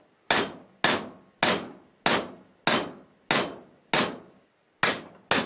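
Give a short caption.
Hammer striking a home-made hardened steel taper pin punch to drive a taper pin out of an AR-15 upper.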